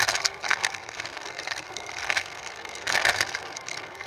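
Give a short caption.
Wind and road noise on the camera microphone of a road bike riding at speed.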